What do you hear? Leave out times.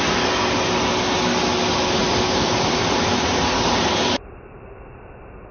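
Pet grooming dryer blowing a steady rush of air.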